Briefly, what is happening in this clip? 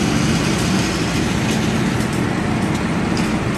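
Steady outdoor background noise with a low, even hum.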